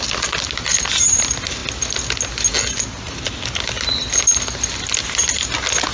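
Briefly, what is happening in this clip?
Small loose metal parts clinking and rattling as they are handled: the spacers, washers and bolts for mounting a motorcycle front fender. A run of light clicks and clinks.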